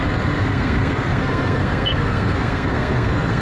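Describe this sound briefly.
Steady air and hum inside a car's cabin, from the climate-control fan blowing with the car running.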